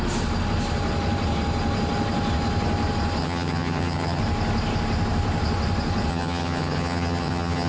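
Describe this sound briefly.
Ride noise inside a moving road vehicle: a steady low rumble with whining tones that glide up and down in pitch.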